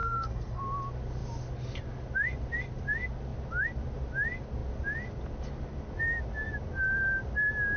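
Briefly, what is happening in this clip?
A person whistling a tune inside a moving car: short held notes stepping up and down.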